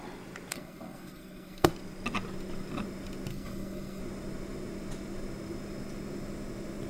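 VEVOR diesel air heater's blower fan running in fan-only mode, without combustion, at the stock controller's level 2 setting: a steady whirring hum. A sharp click comes about one and a half seconds in, after which the fan sounds louder.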